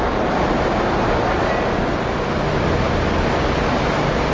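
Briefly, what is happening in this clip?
Steady rushing outdoor noise with heavy machinery running at a canal lock.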